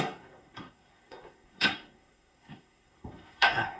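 Sharp metallic clicks and knocks, about seven in four seconds, some ringing briefly: a steel clamp bar being shifted and set in a bench vise. The loudest knock is the first, with another strong one near the end.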